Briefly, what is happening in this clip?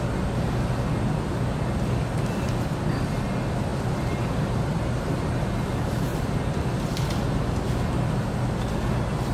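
Steady low hum and rumble of background noise in a restaurant dining room.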